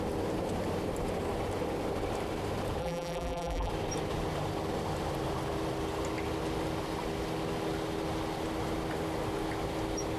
Boat Ramp, Council Bluff Lake, Missouri, USA - Boat Ramp
Boats approaching Council Bluff Lake Boat Ramp
Missouri, United States of America, 8 November 2020, 12:47